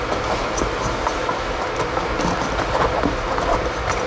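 Hands working a mountain-bike tire's bead over the rim of a tubeless-ready wheel: scattered light, irregular clicks and knocks of rubber and rim, with a steady background hum.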